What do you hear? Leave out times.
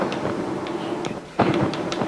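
Chalk writing on a blackboard.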